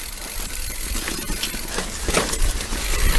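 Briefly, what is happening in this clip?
Mountain bike riding fast down a dirt singletrack: a continuous rumble of knobby tyres on the trail, broken a few times by sharp clacks and rattles from the bike over bumps.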